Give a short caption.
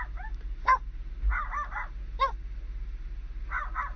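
A dog howling and whining.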